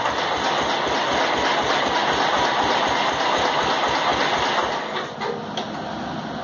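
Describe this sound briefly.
The 1966 Gilson 1200 Commander's engine cranking over with a rapid, even rhythm, trying to fire but not starting, primed with a dribble of gas in the carburetor after its points were cleaned.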